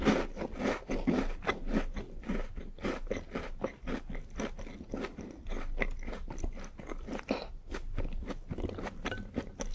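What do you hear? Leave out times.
Close-miked crunchy chewing: a mouthful of small pink balls spooned from a bowl of milk, crunched in quick, irregular crackles throughout.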